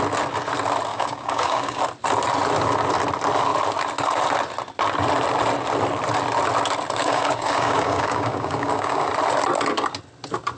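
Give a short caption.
Empty clear plastic lip gloss tubes being stirred and rubbed by a gloved hand in a tub of soapy water: a continuous jumble of plastic clattering and clicking with water sloshing.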